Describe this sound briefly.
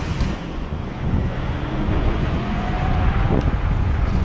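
Night road traffic heard from a moving electric scooter: a steady vehicle engine hum with a couple of rising whines, and road and wind noise growing steadily louder.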